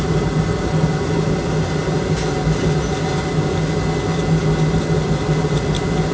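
A brush scrubbing corrosion off a circuit board, with faint scratchy ticks, over a steady low hum of bench equipment.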